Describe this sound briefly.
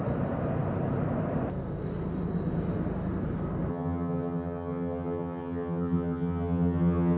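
Diesel locomotives of a distant empty Union Pacific coal train giving a steady low rumble.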